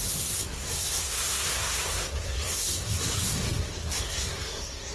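A cat chewing raw chicken feet: faint, irregular scratchy crunching.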